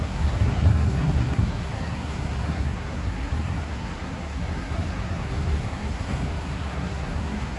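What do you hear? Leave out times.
Heavy thunderstorm rain falling steadily on trees and a corrugated metal roof.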